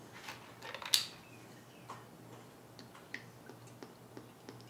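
Scattered light clicks and taps from a plastic motor oil bottle being opened and handled, its cap unscrewed; the sharpest click comes about a second in.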